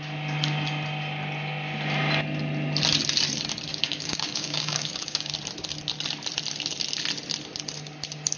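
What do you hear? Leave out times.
Twin-shaft shredder running with a steady hum while its steel cutters crunch and crack plastic toys.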